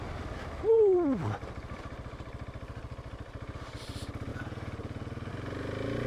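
Husqvarna 701 Enduro's single-cylinder four-stroke engine running at low revs with an even rapid pulse, beginning to rev up near the end. About half a second in there is a brief loud sound that falls steeply in pitch.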